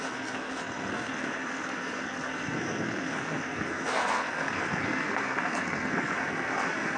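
Steady hum of an idling engine, with a brief rush of noise about four seconds in.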